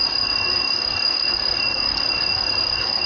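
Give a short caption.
Steel rails ringing ahead of an approaching train.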